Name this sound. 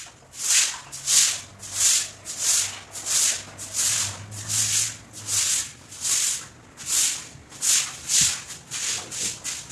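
broom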